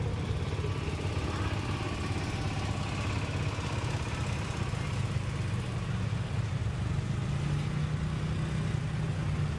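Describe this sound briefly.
A vehicle engine running steadily at low speed, with an even low drone.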